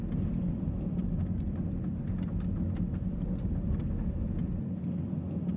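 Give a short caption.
Car driving on a gravel road, heard inside the cabin: a steady low tyre and road rumble with small stones clicking against the underside.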